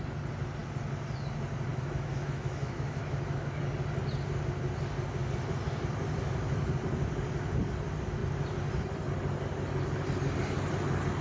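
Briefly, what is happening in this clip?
MTU-engined Alsthom diesel-electric locomotive pulling a local passenger train into a station: a steady diesel drone that grows louder as it comes up, with the wheels running over the rails.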